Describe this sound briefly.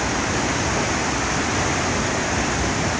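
A waterfall's falling water.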